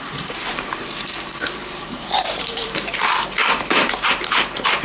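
A person biting and chewing hard food frozen solid in liquid nitrogen, crunching loudly. A string of irregular sharp crunches starts about two seconds in.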